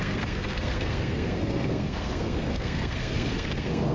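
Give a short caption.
Wind buffeting the microphone and the rolling rumble of a fat-tyre mountain bike on the trail. The noise is steady.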